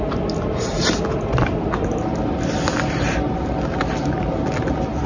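A person quietly eating bread and pastries: soft chewing and biting, with scattered faint clicks over a low steady background.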